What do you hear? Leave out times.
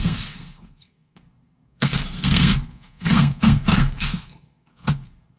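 A cardboard box being opened.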